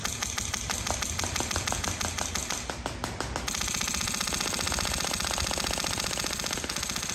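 Wolverine Airsoft MTW Forged HPA airsoft rifle firing. It fires quick single shots, about six a second, for the first three and a half seconds. Then comes a sustained full-auto burst of about four seconds, which breaks off briefly near the end.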